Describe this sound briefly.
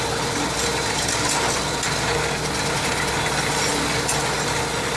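Tractor engine running steadily while pulling a grass tedder, an even drone with a few light clicks.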